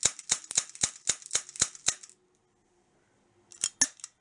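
Glock 19 BB pistol firing a quick string of about nine sharp shots, about four a second, stopping about two seconds in; a few more sharp clicks come near the end.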